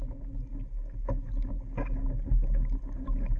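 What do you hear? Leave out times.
Underwater noise picked up by a camera on a speargun.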